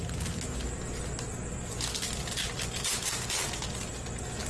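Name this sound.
card pack wrapper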